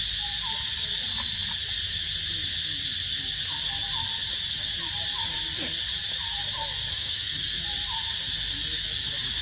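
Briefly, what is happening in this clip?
Steady high-pitched drone of forest insects.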